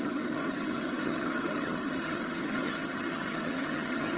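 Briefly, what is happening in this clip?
Gas blowtorch flame burning with a steady rushing sound while it heats a brass valve body for silver soldering.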